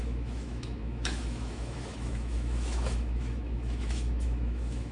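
A single sharp click about a second in as the Valco Baby bassinet is released from the Snap Duo Trend stroller frame and lifted off, followed by a few faint knocks of handling, over a steady low hum.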